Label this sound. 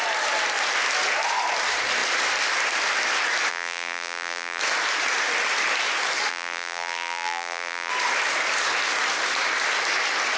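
applause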